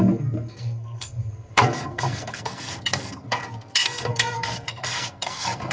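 Metal cutlery clinking and scraping against a metal pan as food is eaten quickly from it: a dense run of quick clinks and scrapes from about one and a half seconds in.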